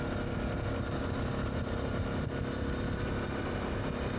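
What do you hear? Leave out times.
ATV engine running at a steady cruising speed, its pitch holding level, under heavy low wind rumble on the microphone from riding.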